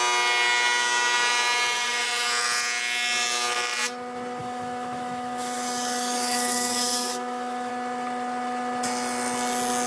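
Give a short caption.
Electric planer of a combination woodworking machine running.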